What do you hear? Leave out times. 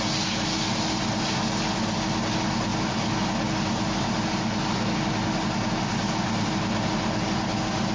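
A water tanker truck's engine runs steadily, with the hiss of a high-pressure hose jet spraying the pavement.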